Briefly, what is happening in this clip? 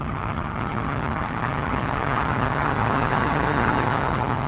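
A car driving past close by.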